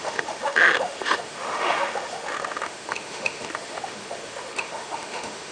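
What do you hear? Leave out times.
Guinea pigs, a sow and her three young, making soft squeaks and small scurrying, rustling noises as they move about.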